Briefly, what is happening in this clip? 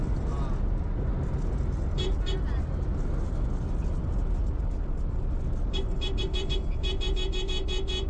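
Vehicle driving at speed on an asphalt highway: a loud, steady low rumble of road, engine and wind noise.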